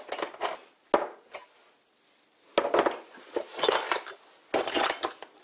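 Small metal lathe parts (threaded bushings and tools) clinking and clattering as they are rummaged in a wooden box and set down on a wooden workbench. A few knocks at first, a short lull, then several bursts of clatter with some bright metallic ringing in the second half.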